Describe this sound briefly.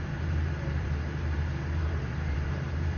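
Alsthom diesel-electric locomotive idling at a standstill.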